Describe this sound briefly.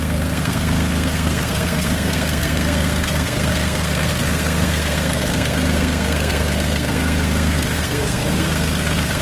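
Turbocharged V6 engine of an Infiniti G35 idling steadily, back up and running on a newly fitted starter.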